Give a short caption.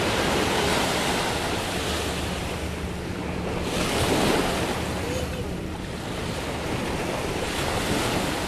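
Ocean surf breaking on a beach of sand and pebbles.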